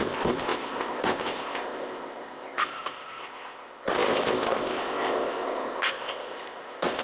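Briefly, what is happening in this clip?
A 258-shot multi-calibre fireworks battery firing.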